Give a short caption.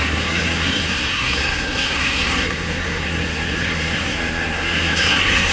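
ATV (quad bike) engine running under way, its note rising and falling as the throttle is opened and eased off, with several brief lifts off the throttle.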